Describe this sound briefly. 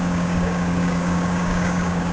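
Steady low mechanical drone from an engine running at constant speed, with an unchanging pitch.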